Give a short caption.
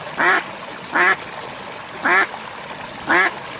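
A duck quacking over and over.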